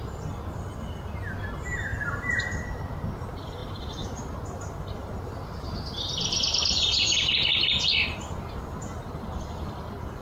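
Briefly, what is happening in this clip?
Birds calling.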